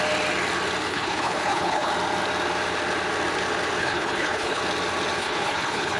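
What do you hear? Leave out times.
Fiat 640 tractor's diesel engine running steadily while it drives a tubewell pump, with water gushing from the discharge pipe and splashing into the channel.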